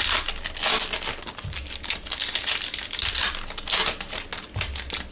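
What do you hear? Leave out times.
Plastic cello wrappers of Mosaic basketball card packs being torn open and crinkled, in repeated irregular bursts with short quieter pauses between packs.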